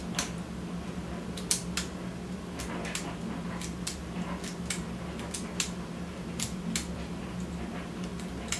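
LEGO Technic shifter mechanism from the 42083 Bugatti Chiron being worked by hand, its plastic parts clicking sharply and irregularly, about fifteen clicks. A steady low hum runs underneath.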